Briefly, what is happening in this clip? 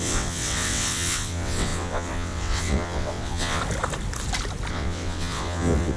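Kayak paddle strokes on alternate sides, the blades splashing and dripping in calm water, over a steady low rumble of wind on the microphone.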